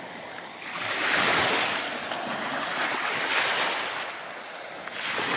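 Small sea waves washing up onto a sandy shore, swelling into three louder surges of rushing water, with some wind on the microphone.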